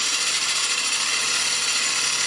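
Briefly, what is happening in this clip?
Bowl gouge cutting a spinning monkeypod bowl on a wood lathe.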